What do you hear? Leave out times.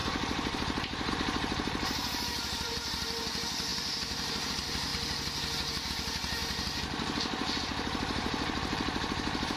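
A single-cylinder stationary diesel engine runs steadily, belt-driving a large circular saw blade.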